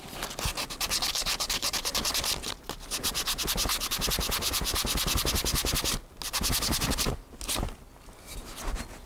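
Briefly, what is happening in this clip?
Sandpaper rubbed in quick back-and-forth strokes along the wooden handle of a small forged hatchet, smoothing the bare wood.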